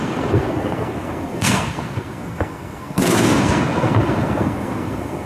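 Aerial firework shells bursting: four sharp booms about every two seconds, the loudest a little past halfway, each trailing off in a rolling echo, with fainter pops between them.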